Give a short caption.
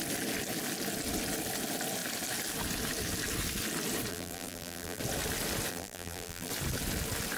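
Shake 'n Bake–coated brook trout fillets sizzling steadily in hot oil in a cast iron skillet.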